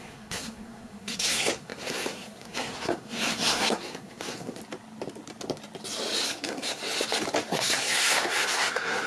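A vinyl record in its black paper sleeve being slid into the pocket of a cardboard gatefold jacket: paper and card rubbing and scraping, with scattered light taps, and a longer sliding rustle in the second half.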